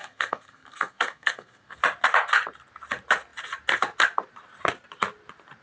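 Tarot cards being shuffled by hand: a quick, irregular run of crisp card clicks and riffles, several a second, stopping shortly before the end.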